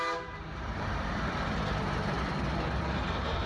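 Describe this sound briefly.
Semi truck convoy passing close.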